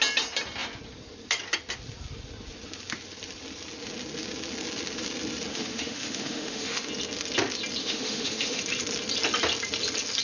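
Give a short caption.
Food frying and sizzling in a hot seasoned wok.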